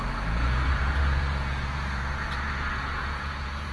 壽卡休憩亭, Daren Township, Taitung County - Bird and Traffic sound
Mountain road, Bird cry, Traffic sound
Binaural recordings, Sony PCM D100+ Soundman OKM II
Daren Township, Taitung County, Taiwan, 28 March 2018